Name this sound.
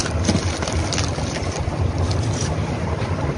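plastic wrap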